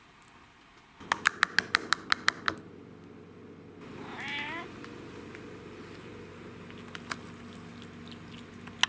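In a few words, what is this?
cat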